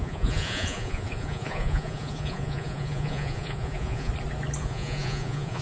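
Steady trickling water noise with a low steady hum underneath, cutting off abruptly near the end.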